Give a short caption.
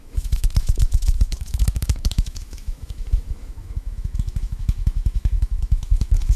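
Close-miked ASMR hand sounds: fingers fluttering and hands rubbing together right at a microphone, giving many small crackling clicks and soft low thumps.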